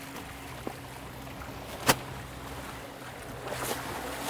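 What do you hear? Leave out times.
Outboard motor idling with a steady low hum while water splashes against the boat's hull from a hooked sailfish thrashing alongside.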